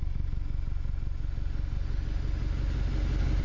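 Modified BMW X6M's twin-turbo V8 idling steadily through an Eisenmann exhaust with Dinan mufflers, heard right at the quad tailpipes as a loud, low, even pulsing.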